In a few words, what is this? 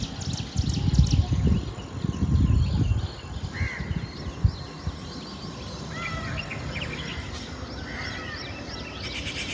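bird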